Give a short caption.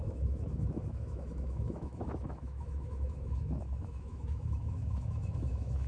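1973 Chevrolet Corvette's V8 engine running steadily, its sound sitting low, with a few short knocks scattered through it.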